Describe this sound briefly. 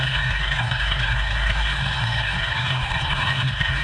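Small single-seat race car's engine idling steadily, heard onboard at close range, with other race cars' engines idling around it while the field sits stopped in line.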